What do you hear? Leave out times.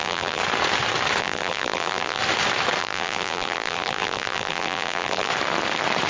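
Steady heavy rain falling on a surface, a dense hiss full of individual drop hits.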